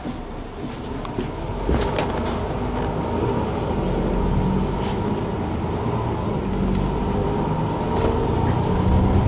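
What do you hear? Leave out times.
Inside a Mercedes-Benz Citaro 2 LE city bus, its Daimler OM 936 h diesel engine and ZF automatic gearbox working under load.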